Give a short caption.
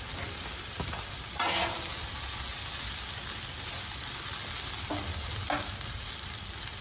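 Chicken and udon noodles sizzling steadily on a Blackstone flat-top gas griddle.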